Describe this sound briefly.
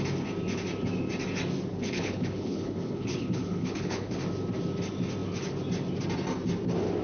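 Black felt-tip marker writing hand-lettered capitals on paper: faint runs of short pen strokes over a low steady room hum.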